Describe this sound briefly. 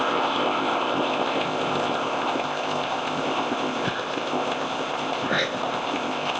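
Shallow stream running over rocks, a steady rush of water.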